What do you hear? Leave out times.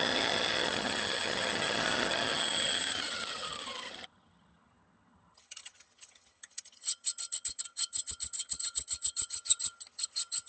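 Belt grinder running steadily with a high whine as a steel knife blade is ground on the belt.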